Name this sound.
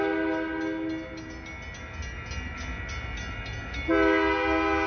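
train horn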